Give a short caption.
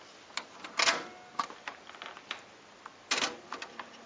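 Marantz 5010B cassette deck's piano-key transport buttons and cassette door worked by hand.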